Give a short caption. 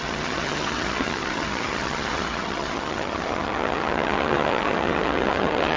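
Shallow, clear trout river rushing steadily over stones and weed in a riffle close by.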